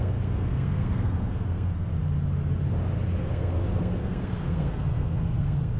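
Wind rushing over the microphone, with a steady low hum underneath: the tow boat's engine as the parasail is pulled in.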